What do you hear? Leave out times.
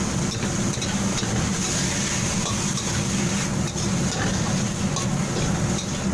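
Shrimp, cabbage and carrot sizzling in oil in a stainless steel wok while a metal spatula stir-fries them. The spatula scrapes and clicks against the wok over a steady sizzle.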